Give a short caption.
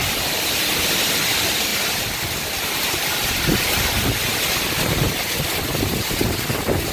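Severe wind storm with heavy rain: a steady rushing hiss of wind-driven rain.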